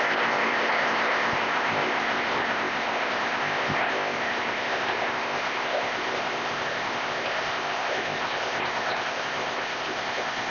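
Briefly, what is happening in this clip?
Steady rushing hiss of aquarium water flow from the tank's filtration, with a faint low mechanical hum beneath.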